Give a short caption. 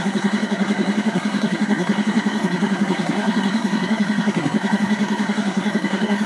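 Small outboard motor on an inflatable dinghy running steadily under way.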